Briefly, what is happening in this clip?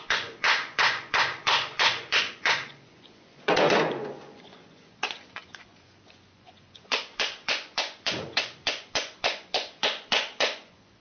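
A pink Samsung touchscreen phone being hit again and again in an attempt to crack its display, which holds.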